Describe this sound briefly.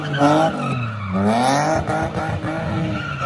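BMW E30 drifting, its engine revving up and down over and over as the car slides, with tyres squealing on the tarmac.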